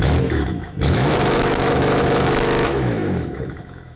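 BMW M4's twin-turbo straight-six, through catless downpipes and an AWE non-resonated Track Edition exhaust, revving in launch control with the car standing still. After a quick blip, the revs climb and hold high for about two seconds, then fall back toward idle.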